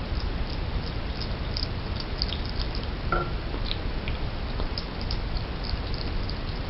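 European hedgehog crunching dry kitten biscuits from a bowl: many small, quick, irregular crunching clicks over the steady hiss of a trail camera's microphone.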